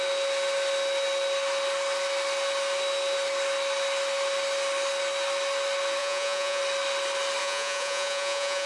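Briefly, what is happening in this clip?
The turbine blower of a Patriot SG 550 electric paint sprayer is switched on.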